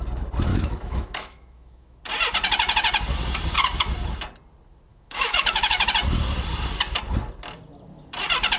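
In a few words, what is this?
motorcycle engine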